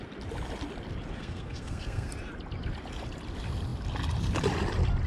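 Low rumble of wind buffeting the microphone, with water moving and lapping close by, growing louder toward the end; a few faint clicks.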